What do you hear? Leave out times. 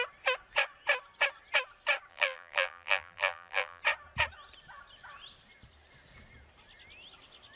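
Wild turkeys calling.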